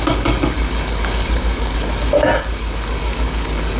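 Ground beef and sauce sizzling in an aluminium pan. A quick run of light knocks comes in the first second, and one louder clink about two and a half seconds in.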